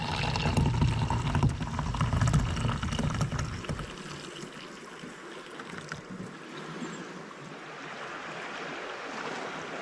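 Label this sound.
coffee pouring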